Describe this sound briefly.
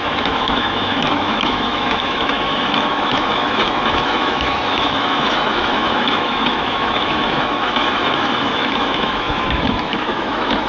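Garden-scale model train running along its track, heard from aboard: a steady rattling rumble of wheels on rail, with frequent irregular clicks and a faint steady whine.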